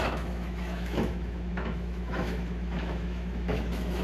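Window glass from a 1985 Chevrolet C10 door being slid out of its track and lifted out of the door shell, scraping and bumping in a string of short, irregular strokes. A steady low hum runs underneath.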